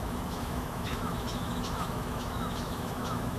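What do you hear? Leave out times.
Outdoor ambience.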